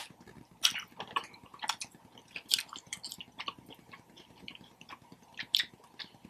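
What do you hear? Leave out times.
Close-up chewing and biting of a Subway footlong sub sandwich.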